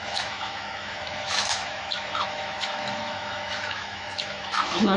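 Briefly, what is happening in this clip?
Close-up eating sounds.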